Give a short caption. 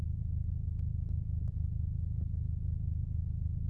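A 4x4's engine running low and steady at crawling speed, heard from inside the cab, with frequent rattles and clicks from the body and loose items as it rides over rough rocky ground.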